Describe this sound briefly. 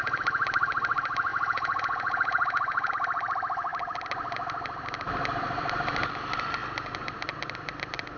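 Vehicle engines in slow road traffic, heard from a moving vehicle, with a rapid ticking throughout.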